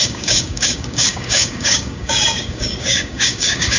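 Damp sponge rubbed hard and fast back and forth over a carved porcelain pot, about three scrubbing strokes a second, wiping stain off the surface so that it stays only in the carved lines.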